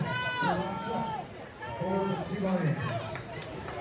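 Spectators yelling encouragement at a swim race: several drawn-out shouts, some falling in pitch at their ends, with a brief lull about one and a half seconds in.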